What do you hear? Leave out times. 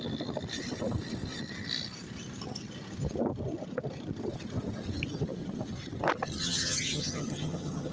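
Road noise from riding along in a moving vehicle: engine and tyre noise under uneven wind rumble buffeting the microphone.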